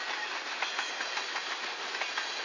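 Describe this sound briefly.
Freight train cars rolling steadily past, their wheels clicking and clacking over the rail joints and the diamond crossing.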